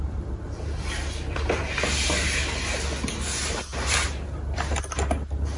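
Steady low hum from the running Amiga 3000 setup, with a soft rustling for about three seconds from a second in, then a few light clicks and one sharp click just before the end.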